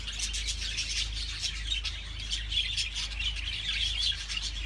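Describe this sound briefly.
A flock of budgerigars chattering and chirping continuously: a dense, unbroken warble of short, high chirps from many birds at once.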